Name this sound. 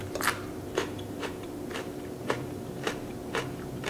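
chewing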